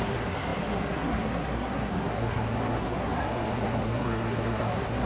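R160 subway train rolling past along the station platform: a steady low rumble of wheels and motors.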